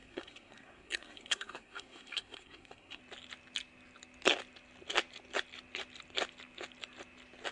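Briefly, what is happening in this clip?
Close-miked mouth sounds of crunching and chewing raw vegetables and rice, with many sharp, irregular crunches over a faint steady hum.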